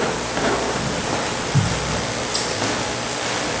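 Steady background hiss of room tone, with no speech, and a faint soft thump a little before the middle.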